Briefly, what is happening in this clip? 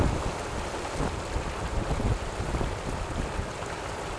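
Water pouring over a low river weir into white water, a steady rushing noise.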